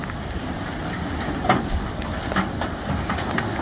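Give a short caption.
A load of leafy tree branches sliding off a tipped dump trailer's bed onto a brush pile.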